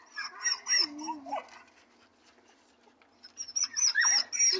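Dog whining in short, high-pitched whimpers, in two bouts with a pause of about a second and a half between them. It is whining to get to another dog.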